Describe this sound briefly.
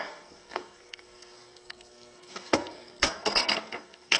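Cast-metal air-compressor pump parts being handled and set down on a wooden workbench.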